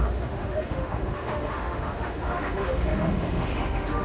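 Low rumble of an open-sided tourist tram riding along, with people talking in the background.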